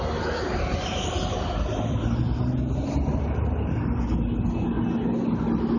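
Motor vehicle engine running with a steady low rumble, along with road noise.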